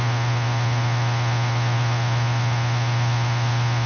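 A faint, steady low hum, unchanging throughout.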